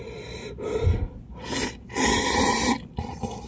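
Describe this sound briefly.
A man eating instant cup ramen close to the microphone.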